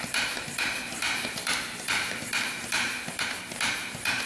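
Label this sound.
vacuum pump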